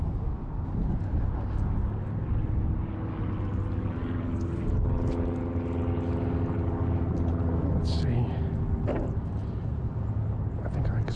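A distant engine hums steadily in the middle, building and then fading away, over a low rumble of wind on the microphone.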